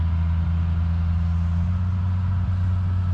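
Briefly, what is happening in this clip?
A vehicle engine running steadily.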